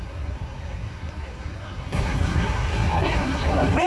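Fire truck engines running with a steady low rumble, louder from about halfway through, with voices of people nearby faintly in the background.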